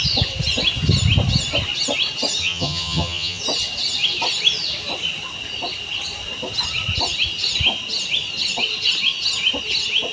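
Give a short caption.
Many small birds chirping rapidly and continuously: dense, short, falling chirps over a steady high-pitched whine.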